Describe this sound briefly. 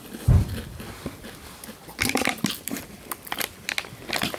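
Pringles potato crisps crunching as they are chewed close to the microphone, in several bouts of quick crunches.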